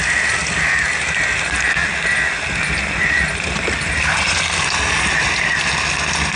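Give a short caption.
Lachha pakoras (grated potato in gram-flour batter) deep-frying in hot ghee in an iron kadhai.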